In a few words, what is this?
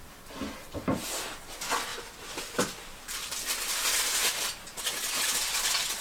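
frying steak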